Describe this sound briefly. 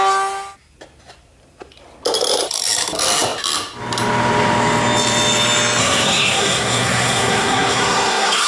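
Router table's router running at high speed and cutting mahogany box-joint pieces in several separate passes: a steady high whine with a bed of cutting noise. It drops out briefly between passes.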